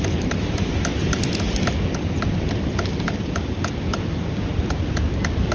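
A knife scraping and scaling a fish on a log, making a quick run of short sharp clicks, about three or four a second, over a steady low rumble.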